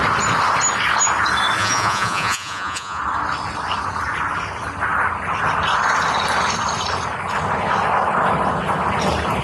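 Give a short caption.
A Harley-Davidson motorcycle with an Evolution V-twin engine, running out of sight as it rides around the block, its sound swelling and fading.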